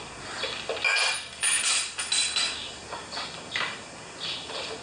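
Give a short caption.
Irregular metallic clicks and clinks of a ratchet and socket as a spark plug is threaded in and tightened on a lawn mower's Honda engine.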